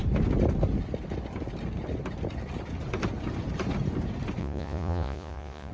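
Car driving along a dirt road, heard from inside with the window open: a steady low rumble of tyres on the gravel surface and wind buffeting the microphone, with scattered light ticks.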